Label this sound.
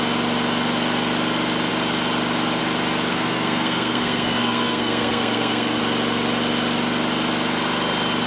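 tractor engine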